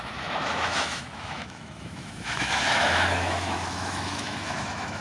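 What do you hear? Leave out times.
Mahindra XUV700 SUV driven in tight circles on loose dirt.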